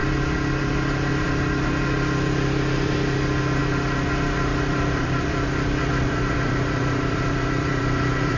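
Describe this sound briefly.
Honda CBF500 motorcycle's parallel-twin engine running at a steady cruising speed, heard from the rider's seat, its pitch holding even.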